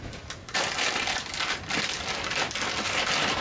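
Clear plastic treat bag crinkling as it is handled and opened by hand, with a short quieter stretch about half a second in before the crackling picks up again.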